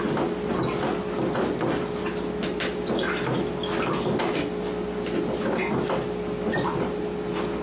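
A metal eye hook is screwed by hand through a peanut-butter jar's lid to bore a small air hole. It makes irregular small clicks, creaks and scrapes over a steady low hum.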